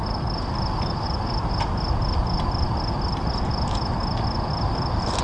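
Crickets chirping steadily at night, a high pulsing trill of about four or five chirps a second, over a low steady rumble. A few light clicks come near the end.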